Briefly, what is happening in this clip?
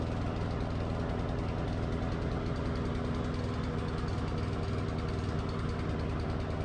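Cub Cadet SC500K lawn mower's 173cc engine starting from cold on choke: a sharp click.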